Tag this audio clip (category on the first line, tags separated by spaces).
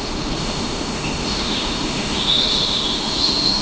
Soundscapes > Nature
natural-soundscape artistic-intervention phenological-recording alice-holt-forest soundscape sound-installation Dendrophone raspberry-pi field-recording nature data-to-sound weather-data modified-soundscape